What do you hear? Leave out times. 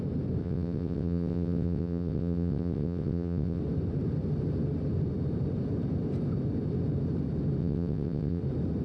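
Steady low rumble of an Airbus A319 in flight, heard inside the passenger cabin: jet engine and airflow noise during the climb after takeoff.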